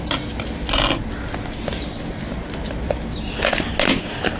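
Cardboard shipping box being handled and turned in the hands: a few sharp knocks and rubs against the cardboard, the loudest near the end.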